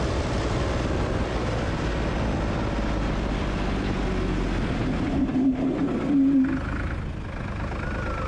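Ford 3600 tractor's three-cylinder diesel engine running as it drives. About five seconds in, two short loud squeals come from the rear tyre skidding under hard braking, leaving a skid mark. After that the engine's rumble settles lower.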